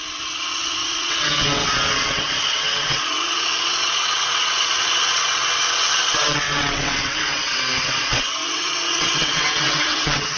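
An electric power tool running steadily at high speed, its pitch dipping briefly several times as the tool is loaded.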